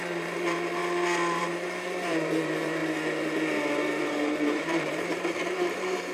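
Electric countertop blender with a glass jar running steadily, chopping vegetables with water into a chutney. The motor's hum drops slightly in pitch about two seconds in, then comes back up about four and a half seconds in.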